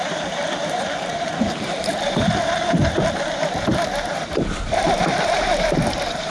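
Small waves lapping and slapping against the hull of a small fishing boat in a string of irregular low knocks, over a steady faint hum.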